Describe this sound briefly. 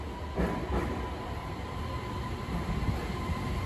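Beijing Subway Line 7 train pulling into an underground station behind platform screen doors.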